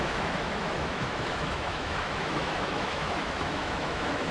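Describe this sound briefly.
Lake Superior waves washing on a rocky shore, heard as a steady, unbroken wash, with wind blowing and gusting on the microphone.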